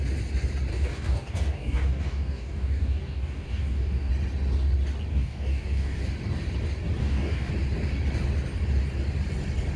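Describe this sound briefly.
A long freight train of boxcars, covered hoppers and autorack cars rolling past close by. Its steel wheels run over the rails with a loud, steady rumble.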